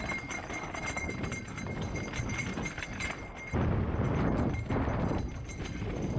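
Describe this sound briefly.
Mountain bike riding fast down a rocky dirt singletrack: tyres rolling over loose rock and dirt and the bike rattling over the bumps, a continuous rough, uneven noise. A thin steady high tone runs underneath most of it.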